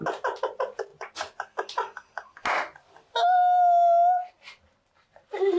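A man laughing in quick bursts, about five a second, in reaction to a painful first spinal adjustment. Then comes a sharp gasp and a single long held cry lasting about a second.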